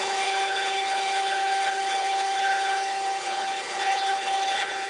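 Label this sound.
router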